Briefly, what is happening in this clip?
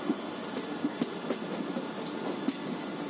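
Indian Railways passenger train running on the track, heard from the coach doorway: a steady rumble of wheels on rail with clickety-clack over the rail joints.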